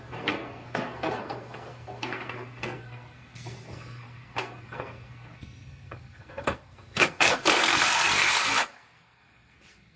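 Sheet-metal body parts and tools knocking and clattering, then a cordless drill blipped twice and run for about a second and a half as it bores a small alignment hole through the rocker panel's sheet metal. The drilling is the loudest sound and stops abruptly.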